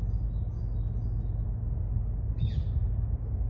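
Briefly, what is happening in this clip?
Small birds chirping in a run of short, high calls.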